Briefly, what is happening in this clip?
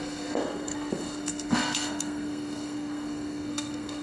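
Light knocks and clinks of a ceramic cup and a metal spoon, about half a dozen in all.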